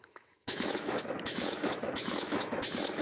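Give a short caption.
Shotgun blasts.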